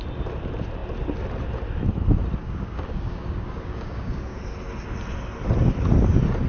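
Wind buffeting the microphone outdoors: a steady low rumble that swells for about a second near the end.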